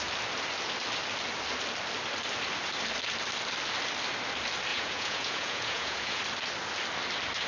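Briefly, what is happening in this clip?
Steady rain falling: an even hiss made of many small drop impacts, with no let-up.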